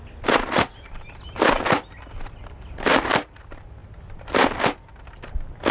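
Nerf foam-dart blaster being pumped and fired over and over, slam-fire style: five pairs of sharp plastic clacks, the pairs about a second and a half apart.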